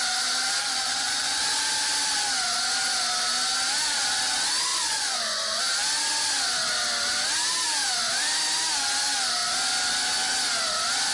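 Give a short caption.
FPV quadcopter's brushless motors and propellers whining loudly.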